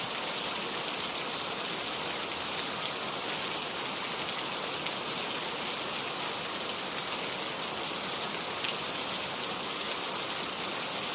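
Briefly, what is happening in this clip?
Steady rain falling: an even hiss of many drops, with the odd single drop ticking out now and then.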